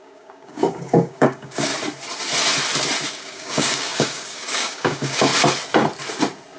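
Tissue paper crinkling and rustling inside a cardboard shoebox as hands dig through it and lift out a shoe, with a series of light knocks and taps from the shoe and box. It starts about half a second in and stops shortly before the end.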